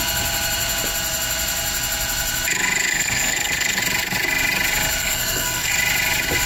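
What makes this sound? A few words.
lathe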